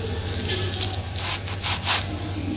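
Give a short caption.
Serrated knife sawing through a toasted sandwich on a wooden chopping board: faint, scattered scratchy crunches as the blade cuts the toasted bread, over a steady low hum.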